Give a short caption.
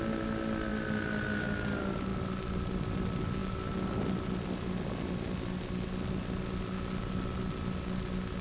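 Twin electric motors and propellers of a Multiplex Twinstar 2 RC plane running in flight over a steady rush of wind.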